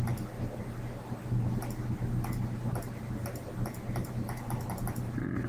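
Computer mouse clicking repeatedly, about ten sharp clicks at uneven spacing, over a steady low hum. A brief hum-like sound comes near the end.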